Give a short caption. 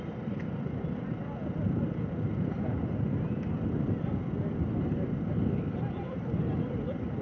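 Outdoor soccer match ambience: wind rumbling on the microphone under faint distant shouts of players and coaches.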